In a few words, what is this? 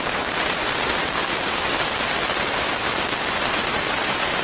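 hiss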